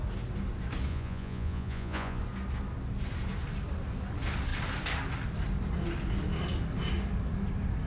Inside The Queens Library (main branch) "Quiet Room" designated for studying and reading.
NY, USA